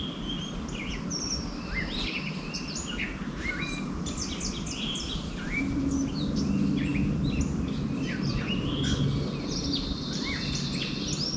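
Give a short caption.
Many small birds chirping and twittering in quick, overlapping short calls, over a steady low background hum.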